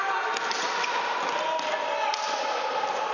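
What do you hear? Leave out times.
Ball hockey play in a gym: repeated sharp knocks of sticks and ball on the hardwood floor, with indistinct shouting from players, all echoing in the large hall.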